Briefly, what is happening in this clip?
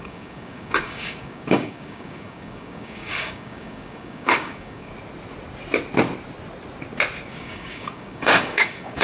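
About a dozen sharp, separate clicks and taps at uneven intervals.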